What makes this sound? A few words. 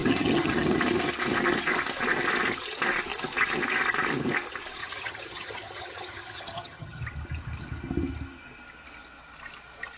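water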